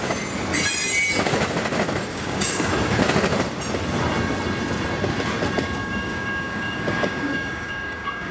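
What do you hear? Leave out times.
Freight train cars rolling through a grade crossing, wheels clattering with occasional high squeals.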